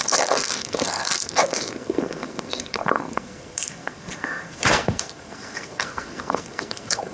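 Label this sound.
plastic wrapper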